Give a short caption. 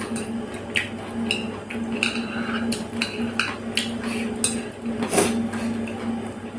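Metal chopsticks clicking and scraping against a ceramic bowl in many short, irregular strikes, with chewing sounds between, over a steady low hum.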